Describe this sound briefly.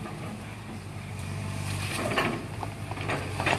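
Kobelco Yutani SK045 mini excavator's diesel engine running steadily while its bucket breaks up trees and brush.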